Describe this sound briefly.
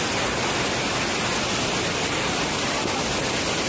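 Floodwater pouring over rock ledges as a waterfall, a steady rushing noise.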